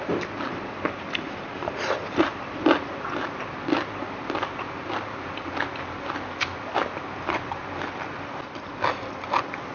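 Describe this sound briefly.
Biting and chewing crisp raw vegetables.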